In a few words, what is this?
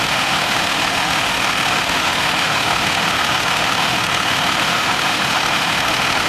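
car engine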